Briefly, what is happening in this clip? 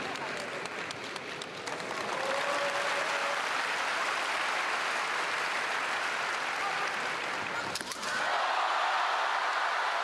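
Large audience applauding steadily in an arena.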